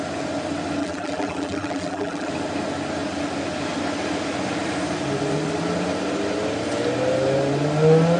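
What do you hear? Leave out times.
Steady hum of a car heard from inside its cabin.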